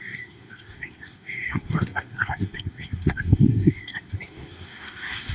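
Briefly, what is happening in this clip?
Grey francolins foraging, with many short, high chick peeps scattered throughout and a few bursts of low rumbling.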